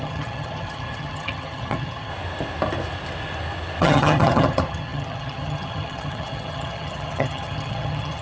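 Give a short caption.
Thick butter chicken gravy bubbling in a non-stick wok, with a wooden spoon stirring and knocking against the pan in scattered taps over a steady low hum.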